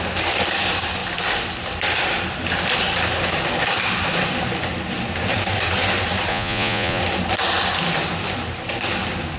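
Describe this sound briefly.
Several large hula hoops spinning together, clicking and knocking against each other at irregular intervals.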